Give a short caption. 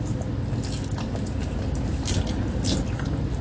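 Hand-eating sounds: scattered wet clicks and smacks from chewing and from fingers mixing rice with dal on a plate.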